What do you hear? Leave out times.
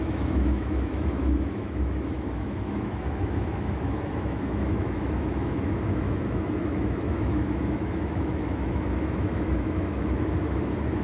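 MTR M-Train metro car running through a tunnel: steady rumble of wheels and running gear.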